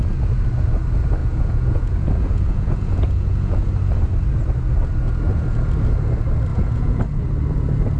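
Kymco Super Z 125 scooter's single-cylinder engine running steadily on the move, mixed with wind rumbling on the microphone.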